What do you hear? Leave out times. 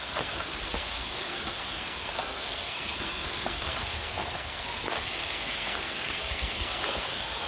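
Steady, even rushing outdoor noise with a few faint ticks.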